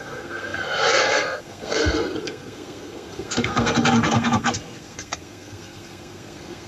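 A coin scratching the latex coating off a scratchcard: three faint bouts of scraping, the last one about three and a half seconds in made of quick back-and-forth strokes.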